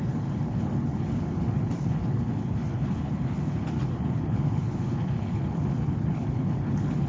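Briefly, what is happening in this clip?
Cabin noise inside an Airbus A350 airliner climbing after takeoff: a steady low rumble of engines and airflow.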